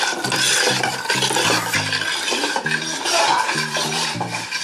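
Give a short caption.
Metal spoon stirring and scraping around a stainless-steel saucepan with many small clicks against the pan. Almond milk is poured in from a bottle at the same time.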